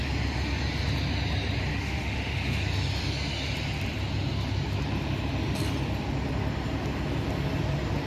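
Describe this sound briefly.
Steady jet aircraft noise on an airport apron: a continuous low rumble under a broad roar.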